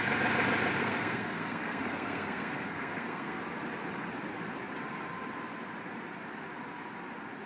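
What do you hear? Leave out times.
GE U23B diesel locomotive's turbocharged V12 engine running loud.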